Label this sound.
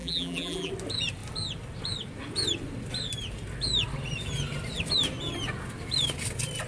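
birds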